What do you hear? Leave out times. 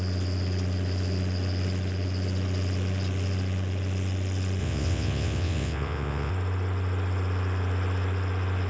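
International Harvester 956 XL tractor's six-cylinder diesel engine running steadily as the tractor pulls a plough through the field, a constant low engine note.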